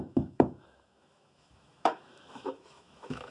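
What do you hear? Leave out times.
Hard plastic knocks and clicks from the dirt cup and filter of a Hoover WidePath bagless upright vacuum being handled.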